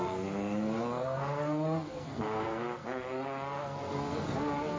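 Vehicle engines revving hard under load on a steep climb, the pitch rising over the first two seconds, dropping sharply twice around two and three seconds in, then climbing again.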